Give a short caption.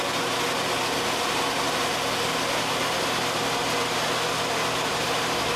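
Steady rush of cooling fans and blown air from an open-bench liquid-nitrogen overclocking rig under benchmark load, with a low steady hum underneath.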